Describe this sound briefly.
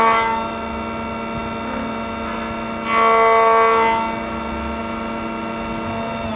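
Key cutting machine cutting a Ford FO21 Tibbe key blank.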